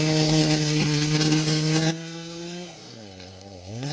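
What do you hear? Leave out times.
Two-stroke chainsaw running and cutting a hole in lake ice. The engine revs up and down.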